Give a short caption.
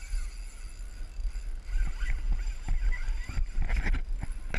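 Wind buffeting the microphone in a steady low rumble, with irregular scuffs and knocks from someone moving on a gravel bank while handling a fishing rod.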